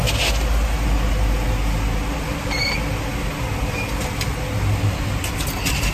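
Steady low rumble inside a minivan's cabin with the engine idling, broken by a few light clicks and some faint, short high chirps.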